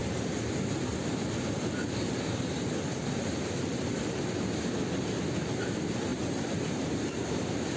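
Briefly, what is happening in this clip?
Freight train of tank wagons rolling past: a steady, loud rolling rumble and rattle of wagon wheels on the rails.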